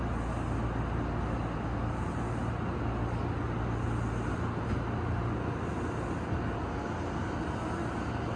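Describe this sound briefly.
Steady low hum and background noise inside the driver's cab of an Odakyu 8000 series electric train standing at a platform, while the train alongside pulls out.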